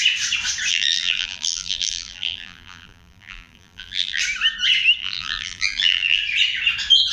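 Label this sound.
cockatiel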